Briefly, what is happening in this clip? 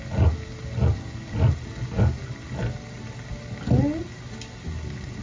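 Diced tomatoes and minced garlic sizzling in hot olive oil in a nonstick skillet while a utensil stirs and scrapes through the pan.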